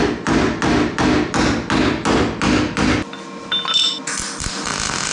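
A hammer striking metal: about a dozen quick, ringing blows, three to four a second. Near the end an electric welder strikes an arc and crackles steadily.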